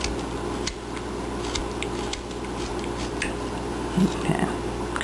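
Small carving knife slicing shavings from a wooden cone figure: a scattering of faint, crisp little cuts over a low steady hum.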